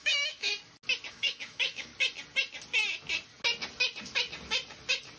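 Monk parakeet talking in a high, squeaky parrot voice, saying "bacon" over and over in quick succession, with one drawn-out word near the start.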